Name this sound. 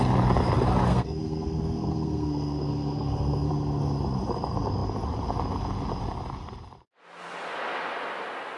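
car engine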